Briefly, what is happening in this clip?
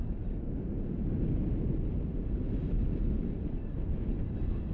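Wind rushing over an action camera's microphone in flight under a tandem paraglider.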